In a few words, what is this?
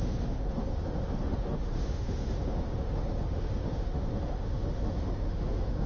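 wind noise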